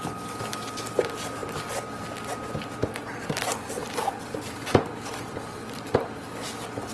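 Steel notched trowel scraping and combing stiff, too-dry thinset mortar across a board, in scattered faint scrapes and clicks. The mortar is mixed on the dry side and hard to spread.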